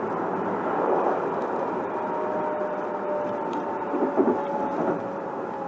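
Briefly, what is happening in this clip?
Platform noise beside a Hankyu commuter train standing at the station: a steady rumble and hum.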